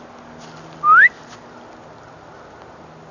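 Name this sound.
whistle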